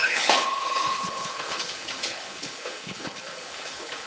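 A short, high-pitched, wavering cry at the very start, followed about half a second in by a steady high tone that holds for about a second, over light room noise.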